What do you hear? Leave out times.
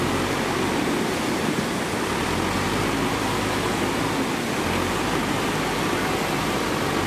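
JCB backhoe loader's diesel engine running with a low hum that changes now and then as it works, over the steady rush of floodwater across a rocky riverbed.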